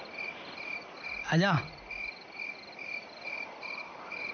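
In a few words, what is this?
cricket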